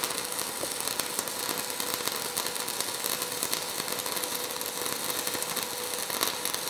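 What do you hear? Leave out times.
Manual stick (shielded metal arc) welding with a 3 mm electrode.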